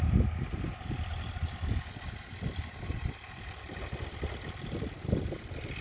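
Massey Ferguson 245 DI tractor's diesel engine running under load as it pulls a disc harrow and levelling plank through a wet field. It comes through as an uneven low rumble that grows fainter toward the end.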